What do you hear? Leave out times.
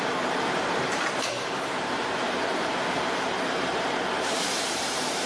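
Northern Sprinter diesel multiple units running at a steady drone as the two units are brought together and coupled.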